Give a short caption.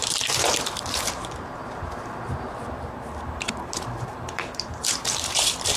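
Hockey card pack wrappers crinkling and tearing open, with sharp snaps of cards being handled.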